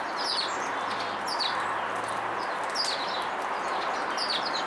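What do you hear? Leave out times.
Small songbirds chirping.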